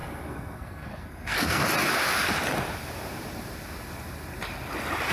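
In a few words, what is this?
waves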